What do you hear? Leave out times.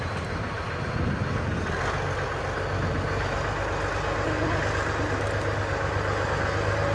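Truck engine running steadily with a constant low hum, without revving up or down.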